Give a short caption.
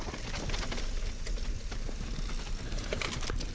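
Mountain bike riding down a rough cobbled rock trail: the tyres crunch and clatter over loose stones while the bike rattles, with wind rushing over the microphone.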